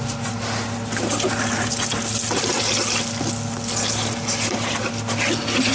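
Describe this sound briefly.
Garden hose spraying water onto a battery push mower's plastic deck, the water spattering and splashing unevenly.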